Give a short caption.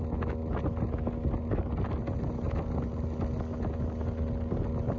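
Bass boat's outboard motor running steadily at planing speed, with the hull knocking over lake chop, rushing water and wind buffeting the microphone.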